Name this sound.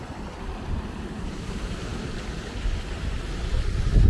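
wind noise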